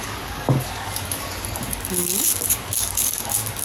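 A child tasting candy: a short rising hummed 'mm?' about two seconds in, over faint crackly clicks of chewing. A single brief thump comes under a second in.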